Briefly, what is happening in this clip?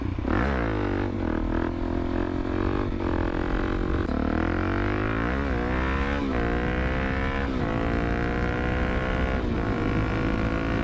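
Suzuki DR-Z400SM single-cylinder four-stroke through an FMF PowerCore 4 exhaust, ridden on the road and accelerating hard.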